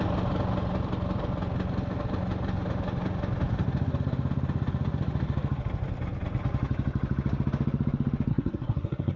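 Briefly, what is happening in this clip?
LML NV scooter's two-stroke engine running at low speed while it crawls through a jam of trucks, cars and motorcycles.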